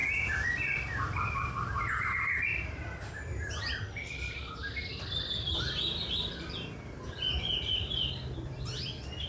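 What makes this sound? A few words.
bird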